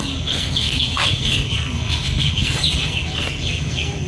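Birds chirping in quick succession, a stream of short, high, falling chirps, over a steady low rumble. There is a single sharp click about a second in.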